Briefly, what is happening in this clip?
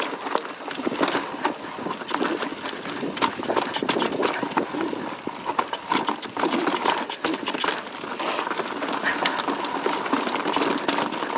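Mountain bike descending a rough singletrack trail: tyres rolling over dirt and rock, with frequent rattles and knocks from the bike, and a faint steady whine underneath.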